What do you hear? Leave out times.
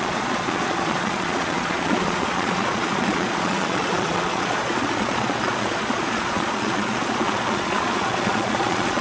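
Stream water running and splashing over rocks in a small waterfall: a steady rushing that does not change.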